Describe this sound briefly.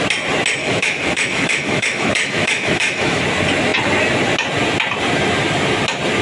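Hammer blows on the jammed impeller of a cement roto packer, trying to knock out a stuck bolt that will not come free. A few scattered strikes come first.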